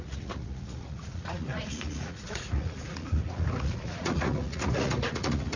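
Low murmur of voices in a meeting room, with a cluster of clicks and knocks near the end.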